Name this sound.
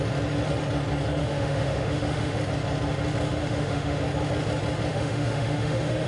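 car engine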